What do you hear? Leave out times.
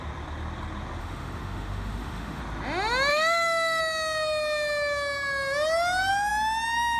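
Fire trucks' diesel engines running at idle with a steady low rumble.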